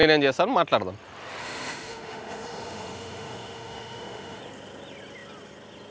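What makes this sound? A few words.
vehicle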